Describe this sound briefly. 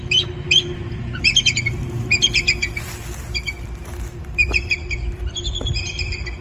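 Bald eagle calling.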